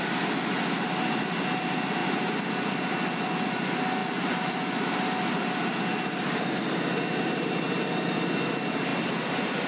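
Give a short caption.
Kohler 100 kW diesel generator set running at a steady speed just after starting, its engine noise even throughout with a thin steady whine over it.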